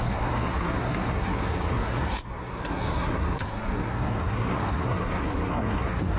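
Steady rushing of river water, an even noise with no rhythm to it. A few sharp clicks come in the middle, with a brief dip in the rush right after the first.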